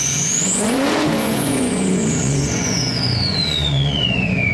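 Duramax turbo-diesel engine revved once, about a second in, then dropping back toward idle. A high turbo whistle climbs sharply with the rev, then winds down in a long, steadily falling whine.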